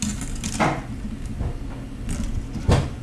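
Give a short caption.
Thin half-round wire being pulled through and coiled by hand around a wire ring band: scattered light metallic clicks and scrapes of wire against wire. A faint steady low hum runs underneath.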